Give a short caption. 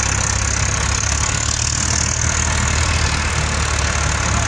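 Farmtrac tractor's diesel engine running steadily at about 1200–1300 rpm under light load, in first low gear, while it drives a soil loader.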